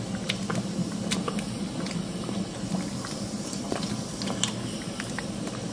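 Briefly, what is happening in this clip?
A domestic cat licking its fur up close: irregular wet smacking clicks of the tongue, over a steady low hum.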